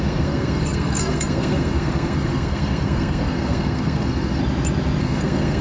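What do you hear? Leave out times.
Steel hand tools clinking against a Hino 1J engine's cylinder head.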